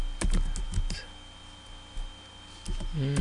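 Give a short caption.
Computer keyboard typing: uneven runs of key clicks as text is entered.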